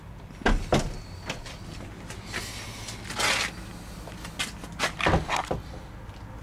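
Footsteps and handling noise moving along a gravel and concrete side passage: a few sharp knocks and scuffs, twice in quick groups, with short crunching or scraping rustles between them, over a faint steady low hum.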